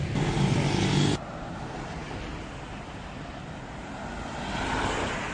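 Street traffic noise: a steady road rumble that swells and fades about four and a half seconds in. It follows a louder opening second and a half that cuts off abruptly.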